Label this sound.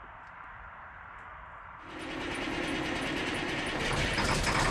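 truck engine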